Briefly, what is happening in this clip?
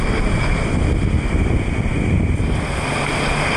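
Stand-up jet ski engine running at speed.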